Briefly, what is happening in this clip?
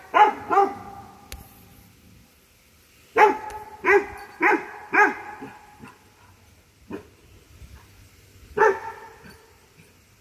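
Dog barking repeatedly at a white-tailed deer, in runs of several quick barks broken by short pauses.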